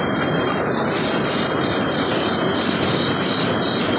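Night insects in a steady, unbroken high-pitched chorus, a constant trill over a soft hiss.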